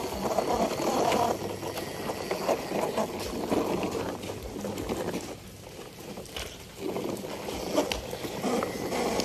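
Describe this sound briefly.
Plastic toy trucks pushed over wet, rough pavement, their wheels rolling and scraping with light splashing.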